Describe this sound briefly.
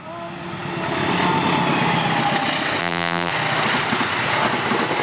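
Passenger coaches running past at speed: a steady, loud rolling noise with the clatter of the wheels over the rail joints.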